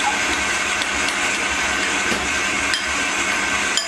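Metal spoon stirring thick tinned caramel in a glass bowl, with two sharp clinks of the spoon against the glass about three and four seconds in, over a steady whirring hum.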